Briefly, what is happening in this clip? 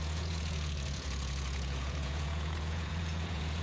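Rayco RG50 stump grinder's engine running steadily and loud, its low pitch dipping slightly a few times.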